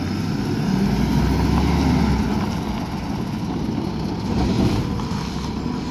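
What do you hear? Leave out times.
Side-loader garbage truck's diesel engine running as it pulls up to the bins.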